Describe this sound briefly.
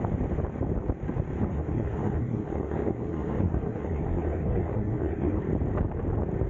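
Steady wind rumble on the microphone with road noise, as from a camera moving along on a ride.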